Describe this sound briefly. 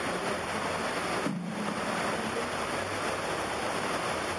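Heavy streams of water gushing down from a roof into a flooded stone courtyard: a loud, steady rush of falling water. The water is pouring out of roof drains that had been blocked and were just opened.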